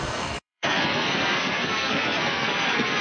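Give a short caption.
Storm wind buffeting the microphone with heavy rain, a loud, steady rush of noise.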